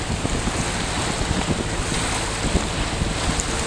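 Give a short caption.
Wind buffeting the microphone over rushing, splashing water where tidal currents collide around a boat.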